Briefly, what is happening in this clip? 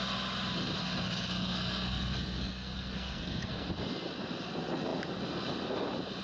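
Fendt 936 Vario tractor's six-cylinder diesel engine running steadily with an even hum.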